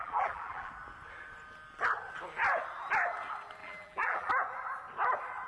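Australian Shepherd barking, about eight sharp barks in uneven bursts, excited by the plane flying overhead. Behind the barks runs the thin steady whine of a small electric RC plane's motor.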